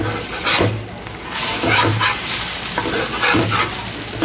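Flat spatula scraping under an uthappam on a dosa tawa, about six short scrapes, over the sizzle of the uthappam frying in oil.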